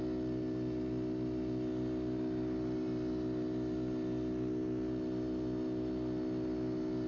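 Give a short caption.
Small 50cc youth quad's engine running at one steady, unchanging pitch, heard up close from on board the racing quad.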